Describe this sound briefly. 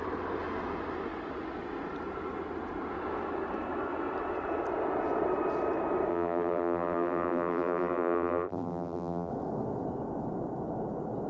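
Jet airliner engines heard as an aircraft passes: a steady rushing jet noise with a low humming tone, slowly shifting in pitch.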